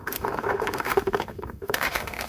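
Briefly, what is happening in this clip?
Snails and a splash of water tipped from a plastic bucket onto lotus leaves, with shells knocking together and the leaves rustling as the snails are spread by hand. The sound comes in irregular stretches.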